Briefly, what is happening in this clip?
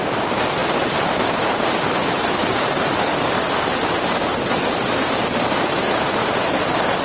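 Steady rushing wind noise on the microphone mixed with skis hissing over a groomed piste during a fast downhill run.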